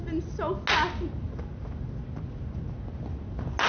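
Two single sharp hand claps, one about a second in and one near the end, ringing briefly in the hall. A short spoken phrase comes just before the first clap.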